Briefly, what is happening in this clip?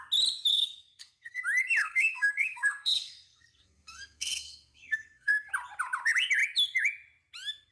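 White-rumped shama (murai batu) singing loudly.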